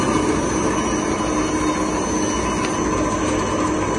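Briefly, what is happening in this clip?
ALCK6140X1000 CNC lathe running: a steady machine hum with a couple of steady tones riding on it, holding even throughout.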